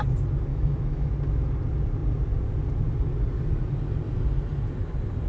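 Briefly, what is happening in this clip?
A car driving on a tarred road, heard from inside the cabin: a steady low rumble of road and engine noise.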